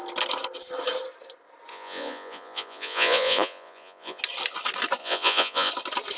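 Cables and plastic connectors being handled inside a metal desktop PC case: a SATA cable plugged into a drive and braided power-supply leads pushed into place, giving scattered clicks and rustling, with a dense run of clicks near the end.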